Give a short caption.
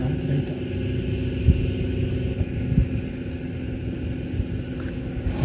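A steady low machine hum.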